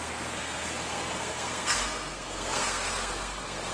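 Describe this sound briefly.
John Deere 4955 tractor's six-cylinder turbo diesel running steadily.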